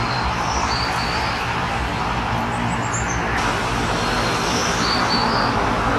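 Small birds chirping: a few short, high whistled notes in scattered groups, over a steady outdoor hiss.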